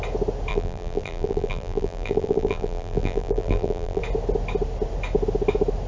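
Camera autofocus mechanism hunting: faint, even ticking about twice a second, with short bursts of rapid buzzing clicks every second or so.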